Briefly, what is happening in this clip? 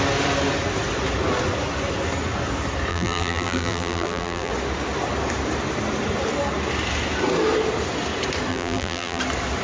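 City street traffic: cars passing on the road.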